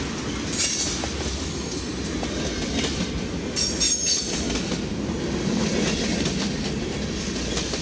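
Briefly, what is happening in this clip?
Freight cars rolling past close by: a steady rumble of steel wheels on rail, with short high-pitched wheel squeals several times and an occasional sharp click over the rail joints.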